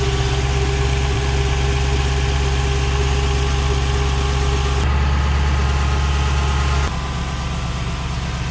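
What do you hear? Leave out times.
Lexus GS400's 4.0-litre V8 (1UZ-FE) idling steadily.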